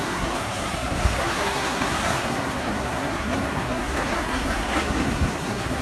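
Small sea waves washing steadily among shoreline boulders, with wind buffeting the microphone.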